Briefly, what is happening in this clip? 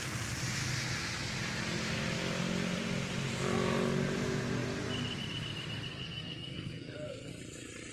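Motorcycles and cars passing through a rain-soaked intersection, engines running and tyres hissing on the wet asphalt over a steady hiss of rain.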